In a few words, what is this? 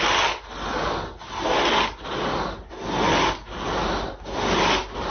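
carpet rake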